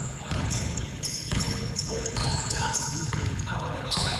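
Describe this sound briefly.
Basketball game in a large indoor gym.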